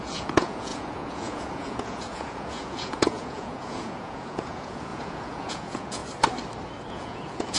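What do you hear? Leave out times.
Tennis ball struck by rackets during play.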